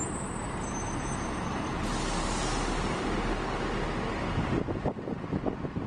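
A bus running close by, with a loud hiss of its air brakes about two seconds in that lasts over a second.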